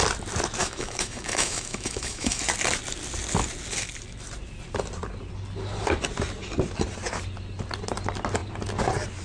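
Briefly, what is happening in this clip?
Hands sorting trading cards: crinkling plastic and rustling, broken by many sharp taps and clicks as cards and hard plastic holders are set down on the table.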